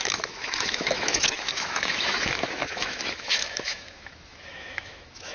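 Twigs and brush crackling and snapping as someone pushes on foot through forest undergrowth, a dense run of sharp cracks for about four seconds before it quietens.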